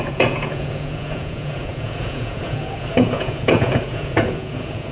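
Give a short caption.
Alpine coaster sled running along its steel rail.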